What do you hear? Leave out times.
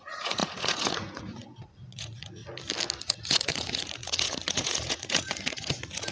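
Thin clear plastic bag crinkling and crackling as hands open it and pull out a small plastic toy figure.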